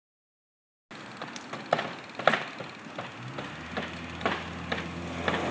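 Shrub leaves and twigs rustling and snapping in scattered sharp crackles as a toddler pulls at the bush, starting about a second in. A low steady hum joins partway through.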